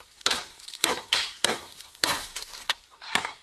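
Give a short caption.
Steady chopping.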